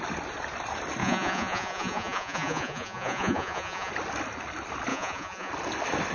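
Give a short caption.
River water flowing and sloshing, with swells as a wader pushes his legs through the current.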